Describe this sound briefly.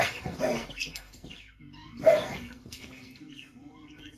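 Dogs barking at each other in play fighting.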